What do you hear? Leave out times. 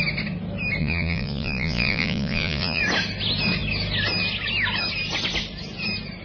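Dawn chorus of many African bushveld birds, chirps and quick down-slurred whistles overlapping continuously, over a steady low hum.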